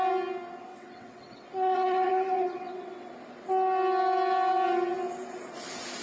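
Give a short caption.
Air horn of a WAG-7 electric locomotive hauling a freight train, sounding three loud blasts in a row.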